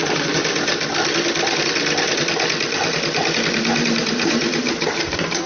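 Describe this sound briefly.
Picot sewing machine running, stitching a picot edge in silk thread.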